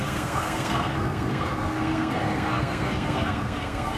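Busy city street ambience: steady traffic noise from car engines mixed with a crowd of indistinct voices, with a steady low hum that holds for about three seconds.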